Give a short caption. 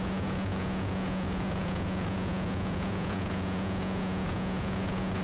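Multirotor drone's motors and propellers running in hover, a steady loud hum with a constant pitch and a wash of propeller noise.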